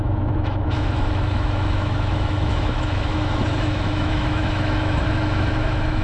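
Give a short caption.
Motorcycle engine running at a steady speed while riding, with road and wind noise.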